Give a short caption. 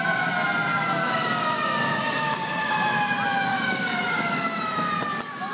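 A siren winding down.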